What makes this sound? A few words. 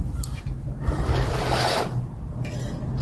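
RC car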